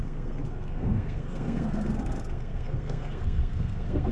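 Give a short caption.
Wind rumbling on the microphone and water washing around the stern of a small boat, with its Suzuki outboard running low underneath.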